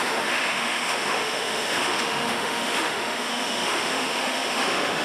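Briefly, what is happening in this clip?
Vacuum forming production line running: a loud, steady machine noise from the forming machine and its electric-motor hydraulic pump units, with faint steady hum tones.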